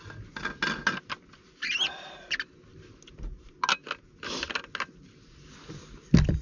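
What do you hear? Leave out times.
Metal thermos flask being handled and its cap twisted on: a run of scrapes, clicks and knocks.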